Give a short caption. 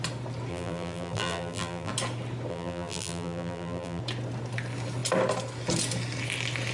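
Dried guajillo chiles frying in hot oil in a nonstick skillet, a steady sizzle. Metal tongs click and scrape against the pan a dozen or so times as the chiles are turned and lifted out. A steady low hum runs underneath.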